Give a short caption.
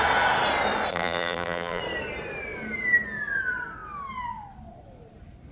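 Leafbike 60V 2000W direct-drive brushless rear hub motor spinning the unloaded rear wheel.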